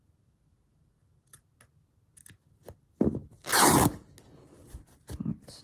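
Calico torn by hand: a few faint clicks, then one loud rip lasting about a second, a little past halfway, and a few small rustles after it.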